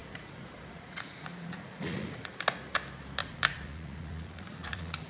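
Scattered small clicks and taps of a precision screwdriver and fingertips working on a laptop's plastic and metal internals while the cooling fan is fitted back, over a faint low steady hum.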